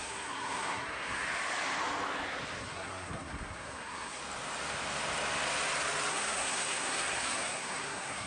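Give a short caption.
Light diesel trucks, Mitsubishi Fuso Canters among them, and other traffic passing on a highway.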